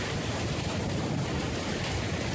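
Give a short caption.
Heavy rain falling steadily on lawns and pavement, a continuous hiss.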